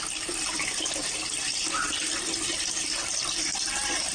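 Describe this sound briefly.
Aquarium water trickling steadily, as from the filter's return into the goldfish tank, with a faint low hum beneath.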